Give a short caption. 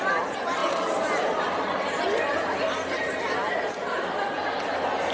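Spectator chatter in the hall.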